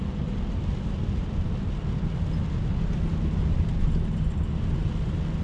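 Truck's diesel engine and road noise while driving: a steady low drone with a constant hum.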